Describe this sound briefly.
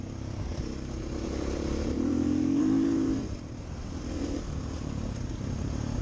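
Dirt bike engine running under way on a gravel trail, its revs rising and falling with the throttle and dipping suddenly a few times.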